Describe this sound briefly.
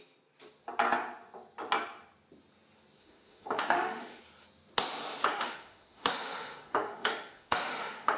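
A gas torch hissing steadily as it heats a steel rivet red-hot.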